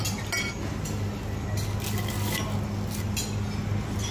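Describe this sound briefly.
Metal cutlery clinking and scraping on china plates and bowls, in scattered sharp clinks.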